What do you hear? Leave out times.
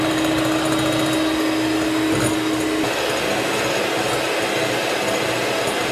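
Electric hand mixer running, its twin wire beaters whipping egg whites and sugar toward stiff peaks.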